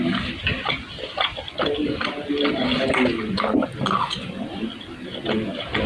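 A person eating steak, chewing wetly, with scattered sharp clicks from the chewing and from a steel knife and fork touching a ceramic plate.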